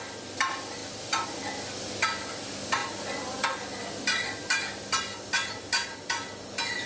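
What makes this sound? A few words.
griddle cooking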